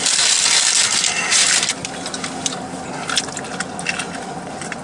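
A burger is handled and bitten into, with crinkling and crunching for the first two seconds, then quieter scattered clicks of chewing.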